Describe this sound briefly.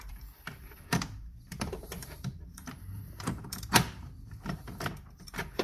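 Irregular clicks, taps and knocks of hands and metal tools working on a car battery and its terminal clamps, over a low steady rumble.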